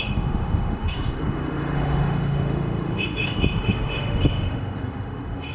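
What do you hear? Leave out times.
Motor vehicle passing on a nearby road.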